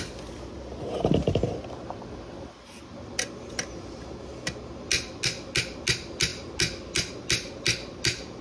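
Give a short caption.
Small brass-headed hammer tapping a pin into a Taurus TH9 pistol frame.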